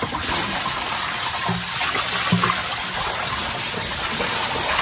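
Water pouring steadily from a jug into the carburetor and over the engine of a 1979 Ford F-250's 351M V8, splashing and sizzling on the metal, which is still very hot after the engine was blown.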